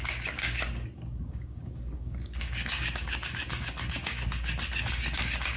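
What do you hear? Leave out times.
Electric flopping fish cat toy.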